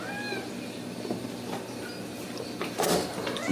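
Ragdoll kittens mewing: two short high mews that rise and fall, one near the start and one near the end. About three seconds in, a single loud knock, with light taps and scuffles of play around it.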